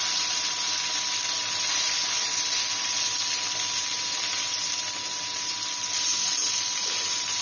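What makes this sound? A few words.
frying food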